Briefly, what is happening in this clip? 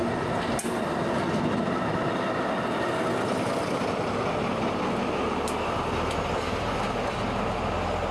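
Passenger train rolling slowly past close by, its wheels clicking over rail joints.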